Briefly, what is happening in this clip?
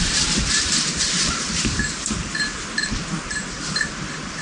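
Wind buffeting the microphone, with small bells tinkling faintly and irregularly over it.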